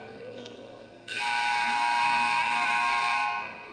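Gymnasium scoreboard horn sounding one long, steady blast of about two seconds, starting about a second in and trailing off into the hall's echo.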